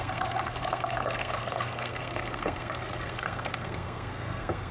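Hot bone broth poured from a metal pan into an enamel mug, the stream splashing as the mug fills, then thinning to a trickle with a few drips near the end.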